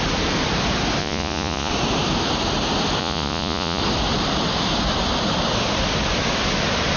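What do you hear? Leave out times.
Waterfall pouring steadily, a loud, even rush of falling water.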